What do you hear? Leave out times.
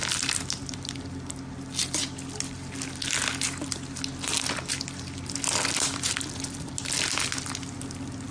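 White slime being cut with a thin blade, giving dense crackling and tearing sounds over a steady low hum.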